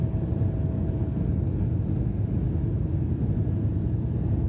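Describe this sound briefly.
Airliner cabin noise during the climb after takeoff: a steady low roar of the jet engines and rushing air.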